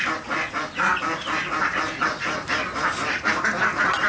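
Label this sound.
animals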